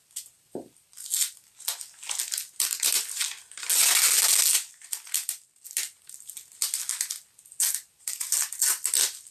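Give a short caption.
Plastic bubble wrap crinkling and rustling in quick crackly spells as hands fold it around a paper package.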